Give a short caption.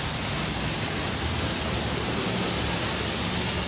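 High-pressure water spraying from a self-serve car wash wand onto a fire truck's body: a steady hiss over a low hum.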